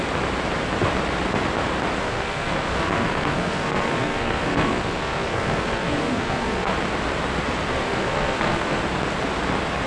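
Steady hiss with a few faint clicks scattered through it: the background noise of an old 1950s film soundtrack with no narration or effects.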